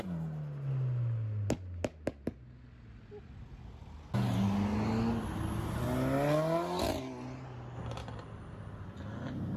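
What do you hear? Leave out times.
Performance car engines revving hard as cars accelerate away one after another, each engine note climbing steeply in pitch.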